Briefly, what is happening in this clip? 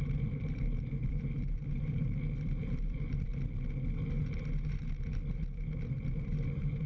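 Mountain bike rolling fast over a dirt and leaf-covered trail, heard through a camera mounted low on the fork: a loud, steady rumble of tyre noise and wind on the camera, with one sharp tick late on.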